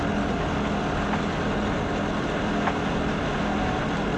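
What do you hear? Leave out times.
Motorcycle running steadily along a road.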